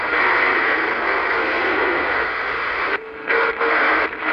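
Strong hiss and static from a CB radio receiving a skip signal, with the signal dropping out briefly a few times in the second half.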